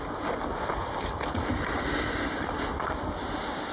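Handling noise as a small whiteboard is set up on a stand, with a few light knocks and clicks over a faint background hiss.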